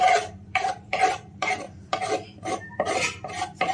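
Kitchen knife chopping a pile of fresh leafy greens on a wooden board. The chops come as a steady series of short strokes, about two a second.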